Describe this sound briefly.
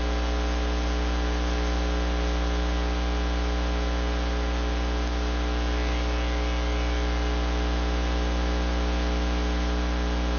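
Steady electrical mains hum with a stack of overtones and constant hiss, on the soundtrack of a silent home-movie film transfer.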